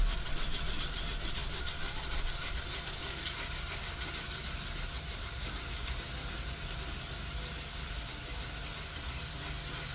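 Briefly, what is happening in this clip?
600-grit sandpaper on a hand sanding block rubbing back and forth over fiberglass boat gelcoat, a steady scratchy sound broken by a few brief pauses. It is sanding down a raised spot in the gelcoat.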